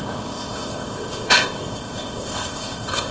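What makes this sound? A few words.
spoon on pot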